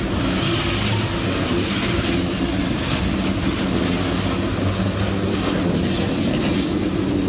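Freight train tank cars rolling past close by: a steady, loud noise of steel wheels running on the rails.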